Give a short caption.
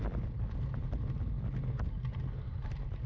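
Wind rumbling on a GoPro action camera's microphone, with scattered light clicks and knocks.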